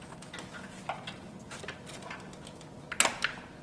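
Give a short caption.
Scattered small clicks and taps of hands and fittings as the transmission cooler lines are worked loose from the condenser.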